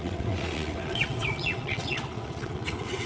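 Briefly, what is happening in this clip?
Small truck engine idling with a steady low hum.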